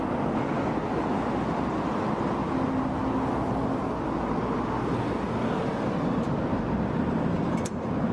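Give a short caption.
Steady road traffic noise.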